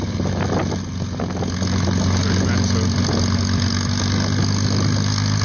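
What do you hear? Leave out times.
A P-51D Mustang's Packard Merlin V-12 engine running at low power as the fighter taxis, a loud steady deep drone.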